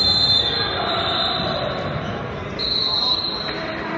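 Referee's whistle blown twice in a wrestling bout: a high, steady blast at the start that fades within about two seconds, then a second blast near the end. Spectators' chatter runs underneath.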